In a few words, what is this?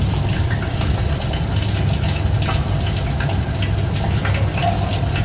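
background noise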